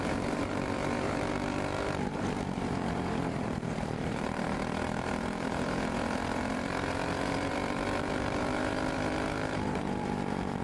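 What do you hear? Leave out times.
Briggs & Stratton Animal single-cylinder kart engine heard close up from the kart itself, running hard at high revs.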